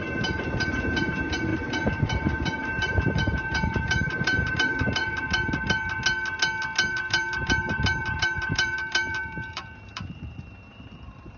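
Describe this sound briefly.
Level-crossing teardrop bell of the McKenzie & Holland type ringing with rapid, even strikes, over the rumble of a passing electric metro train.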